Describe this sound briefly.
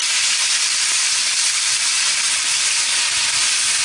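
Fish pieces sizzling steadily as they fry in hot oil in a black wok.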